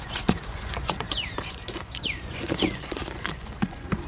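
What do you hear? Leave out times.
Quail pecking grain and stepping about on a cardboard box trap: many small irregular taps and clicks, with now and then a short high falling chirp.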